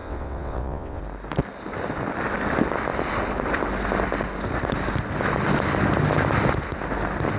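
Boat under way through choppy water: the hull slaps and knocks on the waves, spray splashes and wind buffets the microphone over the steady drone of a Johnson 90 hp V4 two-stroke outboard.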